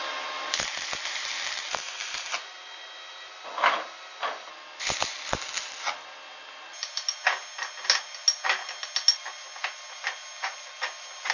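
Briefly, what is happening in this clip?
Electric arc welding on steel in short bursts of crackling hiss, laying welds on a new hex nut for a leg vise's screw box, with sharp ticks between bursts.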